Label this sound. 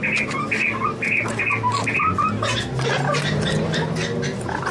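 bird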